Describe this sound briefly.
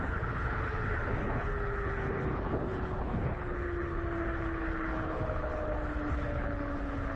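Nanrobot LS7+ electric scooter's hub motors whining over wind noise on the microphone while riding.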